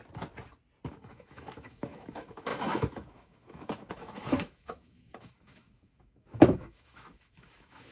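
Cardboard gift box being opened and a bubble-wrapped glass teapot lifted out: on-and-off rustling and crinkling of cardboard and plastic bubble wrap, with one loud sharp crackle a little before the end.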